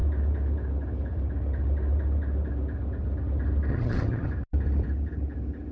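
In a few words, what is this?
boat engine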